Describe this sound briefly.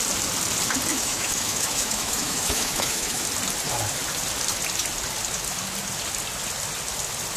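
Torrential rain pelting onto flooded paving and brick steps: a dense, steady hiss of countless drops striking standing water and hard surfaces.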